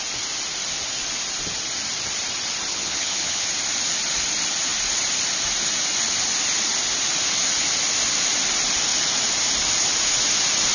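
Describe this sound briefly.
Waterfall cascading down a rock face.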